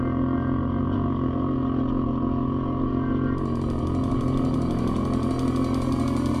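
ATV engines running steadily, with one engine revving up about five seconds in.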